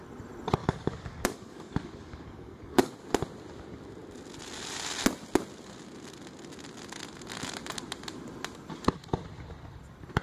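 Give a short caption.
Aerial fireworks shells bursting.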